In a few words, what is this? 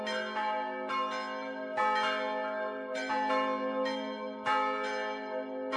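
church bell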